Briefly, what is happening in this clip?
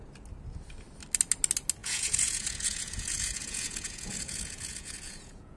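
Toy car's pull-back spring motor: a quick run of sharp ratcheting clicks.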